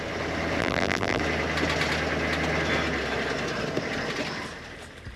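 A heavy engine running with a steady low hum under a rumbling noise. The low hum drops away about three and a half seconds in, and the rest fades soon after.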